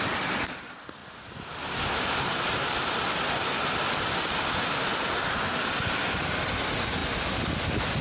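Steady rushing of a waterfall pouring into a rock pool. The sound drops away suddenly for about a second near the start, then comes back.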